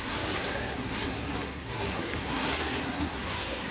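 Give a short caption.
Double-stack intermodal freight cars rolling past close by: a steady rumble and clatter of steel wheels on rail.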